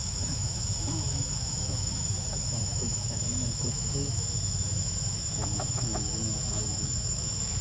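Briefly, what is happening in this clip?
A steady, high-pitched chorus of calling insects, with a low rumble underneath.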